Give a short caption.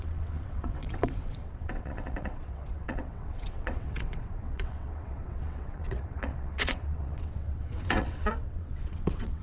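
Steady low outdoor rumble with irregular sharp clicks and taps from footsteps and camera handling.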